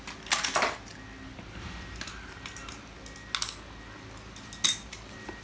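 Spinning fishing reels being handled and set down, giving a few sharp clicks and clatters: a quick cluster just under a second in, then single knocks about three and a half and five seconds in.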